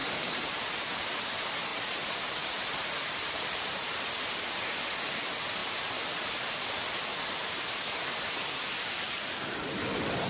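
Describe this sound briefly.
Jet fighter engines running at high power: a steady loud roar with a high turbine whine.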